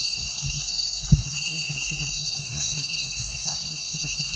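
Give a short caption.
Rainforest insect chorus in the dark before dawn.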